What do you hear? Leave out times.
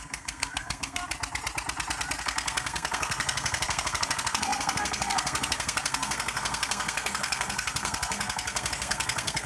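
Diesel engines of Eicher 242 tractors working hard under load, pulling against each other on a chain, with a fast, steady chugging.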